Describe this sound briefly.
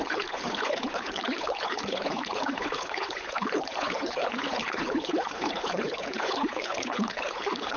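Gentle lake waves lapping: a steady, unbroken run of small splashes and gurgles.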